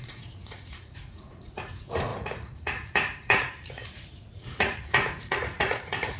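Two kittens eating soft cooked rice from a steel plate: faint, wet chewing and smacking sounds, several a second, starting about one and a half seconds in.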